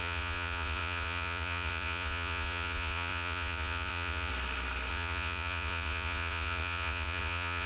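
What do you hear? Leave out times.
Engine of a small open aircraft running steadily in flight.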